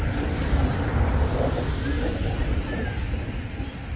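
Outdoor ambience: a low, uneven rumble with a faint murmur of distant voices.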